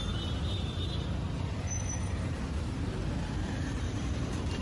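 Steady low rumble of street traffic noise.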